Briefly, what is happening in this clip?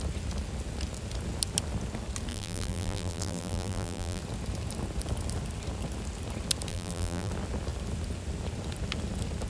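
Wood campfire burning: a steady low rush under scattered sharp crackles and pops.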